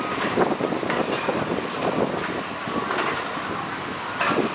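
Demolition excavators tearing apart a concrete-and-steel stadium structure: a continuous clatter of cracking and falling debris, with louder crashes about half a second in and near the end, and a brief squeal at the start.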